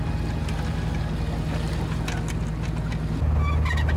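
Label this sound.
boat engine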